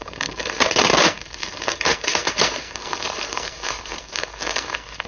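A mailed package being torn open by hand, with a loud rip about a second in, then its wrapping crinkling and crackling as the contents are pulled out.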